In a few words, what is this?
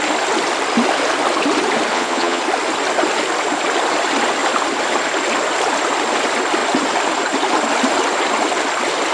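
stream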